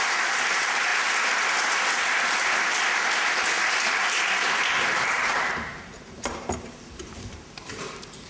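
Audience applauding, then dying away about six seconds in. A few scattered knocks follow.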